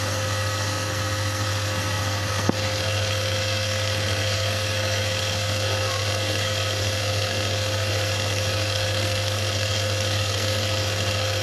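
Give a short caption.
Electric nebulizer compressor running with a steady hum, feeding medicated mist to a child's face mask.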